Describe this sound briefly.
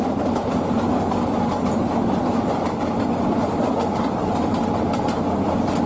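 Narrow-gauge passenger train rolling along the track, heard from aboard.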